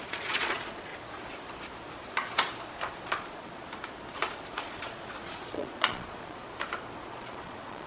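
Paper and a glue stick being handled at a tabletop while cut-out shapes are glued onto a paper card: faint, irregular small clicks and brief paper rustles.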